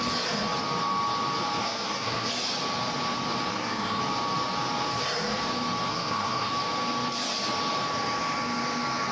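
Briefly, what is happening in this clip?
Egg tray forming machine running.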